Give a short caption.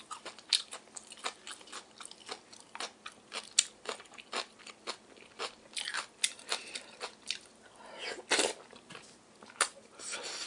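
Chewing and crunching a mouthful of yeolmu (young summer radish) kimchi bibimbap, with many short wet clicks and smacks of the mouth.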